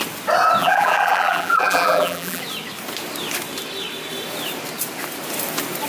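A rooster crows once, starting about half a second in and lasting nearly two seconds.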